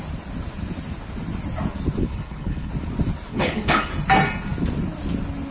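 Stainless steel plates and bowls clinking as they are handled, three sharp ringing clinks a little past the middle, over a steady low rumble.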